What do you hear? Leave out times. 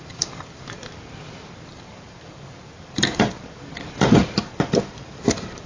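Handling noise from a compact fluorescent bulb's plastic base and its small circuit board.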